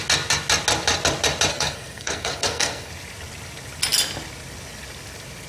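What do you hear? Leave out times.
Quick clinks and knocks of kitchenware as chopped wheat is shaken out of a food-chopper bowl into a steel cooking pot.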